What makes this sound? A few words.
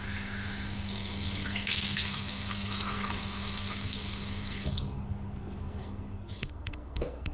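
water tap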